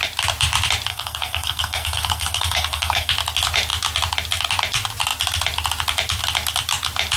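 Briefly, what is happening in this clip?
Fast, continuous typing on a Feker Machinic 02 mechanical keyboard with Gateron Milky Yellow Pro linear switches and POM keycaps, modded with PE foam, a tape mod and lubed stabilizers.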